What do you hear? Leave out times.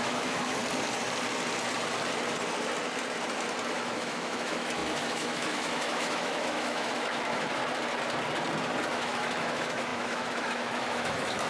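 Electric O-gauge toy trains running on the track: a steady electric motor whir and hum with wheel clatter on the metal rails.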